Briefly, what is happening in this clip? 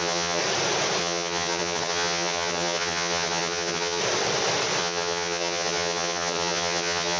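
Whitewater rapids of the Colorado River rushing over boulders: a loud, steady rush of water with no break.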